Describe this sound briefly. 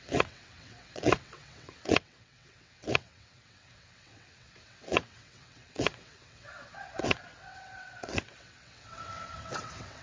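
Small kitchen knife chopping vegetables on a wooden cutting board.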